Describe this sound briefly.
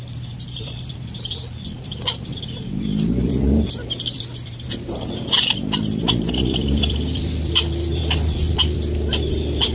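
Outdoor backyard ambience: high, repeated chirping calls with a scatter of sharp clicks.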